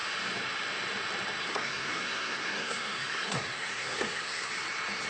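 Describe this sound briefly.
Electric heat gun blowing steadily, with a few sharp clicks over it, as it heats the epoxy-bonded fiberglass skin of a wooden canoe hull for scraping and peeling.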